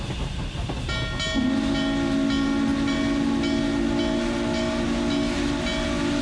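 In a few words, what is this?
steam whistle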